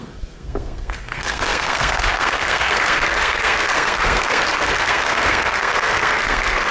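Audience applauding to welcome a speaker after her introduction. The clapping starts about half a second in, holds steady, and tapers off near the end.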